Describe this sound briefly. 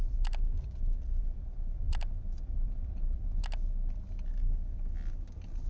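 Tata Nexon's 1.5-litre four-cylinder diesel engine running, heard from inside the cabin as a steady low rumble.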